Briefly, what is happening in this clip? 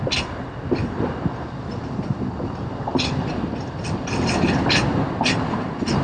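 A vehicle moving along a city street.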